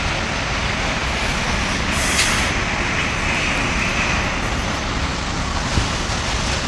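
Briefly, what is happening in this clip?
Railway station noise: a steady rumble and hiss.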